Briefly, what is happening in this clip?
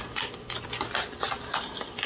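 Paper banknotes being handled and tucked into place by hand: an irregular run of small crinkles and taps.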